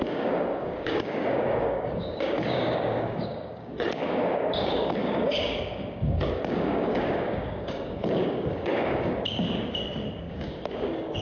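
Squash rally: the ball cracking off the front wall and the racquet strings roughly every second and a half, with short high squeaks of court shoes on the hardwood floor between shots.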